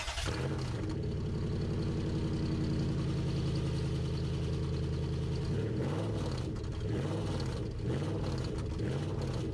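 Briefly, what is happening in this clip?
Truck engine starting up and running through an exhaust cut off just behind the cab, with no mufflers: a raw, raspy drone.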